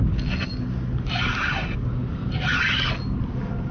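Spinning reel being cranked against a hooked fish, its gears rasping in two short spells of about half a second each, after a knock right at the start.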